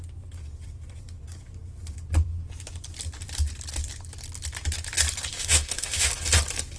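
Crinkling and tearing of a foil trading-card pack wrapper as a Panini Phoenix football pack is opened. There is a sharp click about two seconds in, then a dense crackle over the next few seconds.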